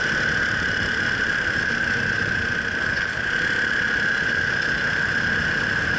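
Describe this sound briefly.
Motorcycle at road speed: engine and wind noise with a steady high whine throughout.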